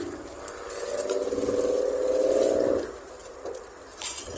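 Insects chirring in a steady high-pitched drone, with a lower, fast whirring sound for about two and a half seconds in the first half.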